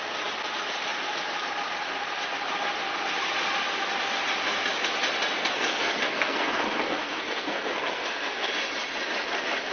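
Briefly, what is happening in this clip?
Freight cars of a mixed freight train rolling steadily past: continuous wheel-on-rail noise from hoppers, an autorack and tank cars.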